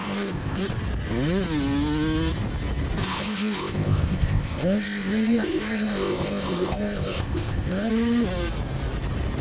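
Motocross dirt bike engine heard from on the bike, revving up and down under the rider's throttle. Its pitch climbs sharply and falls back about four times: near the start, around one and a half seconds in, about four and a half seconds in and about seven and a half seconds in.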